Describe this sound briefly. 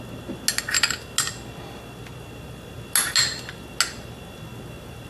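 Spoon clinking and tapping against a tall drinking glass while mango cubes are spooned onto a mango shake: a handful of short clinks spread out.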